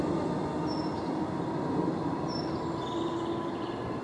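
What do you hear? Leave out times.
Class 313 electric multiple unit pulling away.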